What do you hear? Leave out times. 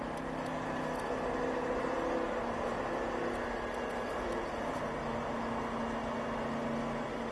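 Audi R8's 5.2-litre V10 heard from inside the cabin while lapping a track.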